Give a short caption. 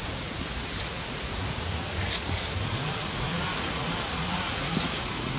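Steady high-pitched insect chirring.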